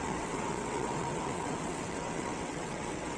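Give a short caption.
Belt-driven centrifugal fan of a bag-filter dust-collection system running steadily, its electric motor and the air rushing through the ducting making a loud, even roar.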